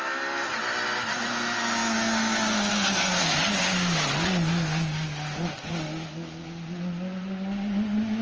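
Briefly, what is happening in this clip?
Peugeot 206 rally car driven hard at racing speed.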